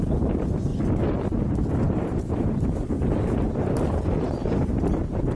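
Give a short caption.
Horse hooves thudding on grass turf, under a steady low rumble of wind on the microphone.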